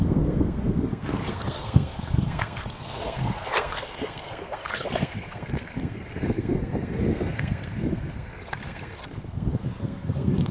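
Gusty wind buffeting the phone's microphone: a low rumble that swells and fades.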